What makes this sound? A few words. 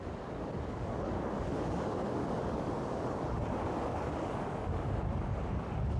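surf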